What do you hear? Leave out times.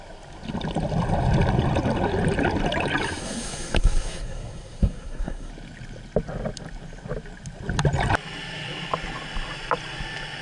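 Scuba diver breathing through a regulator, heard underwater.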